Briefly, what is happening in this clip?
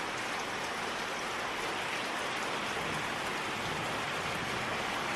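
Steady rain falling on a muddy puddle and wet gravel: an even, unbroken hiss of many drops striking water and stones.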